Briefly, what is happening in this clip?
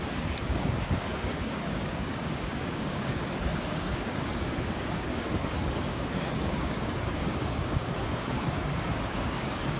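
Surf breaking on a beach with wind buffeting the microphone.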